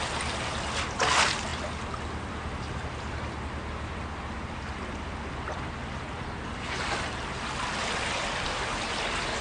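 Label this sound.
waves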